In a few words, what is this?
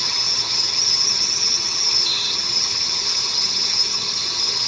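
dental equipment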